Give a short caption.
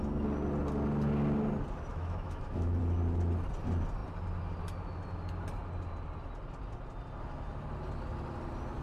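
Semi truck's diesel engine heard from the cab while driving, its droning engine brake cutting in and out in several spells as the truck slows.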